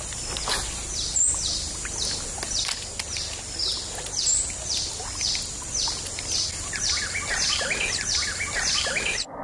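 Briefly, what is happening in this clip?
Forest ambience.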